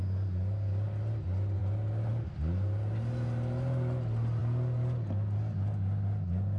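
Off-road vehicle engine running and revving, its pitch wavering up and down, with two brief drops and recoveries in revs: one a little over a third of the way in and one near the end.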